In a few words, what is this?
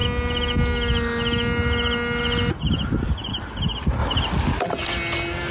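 insect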